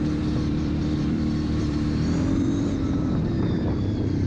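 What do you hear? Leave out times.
ATV engine running on the trail at a steady throttle.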